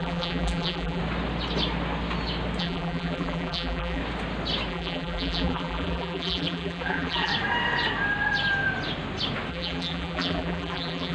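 Steady rain falling, with a rooster crowing once about seven seconds in.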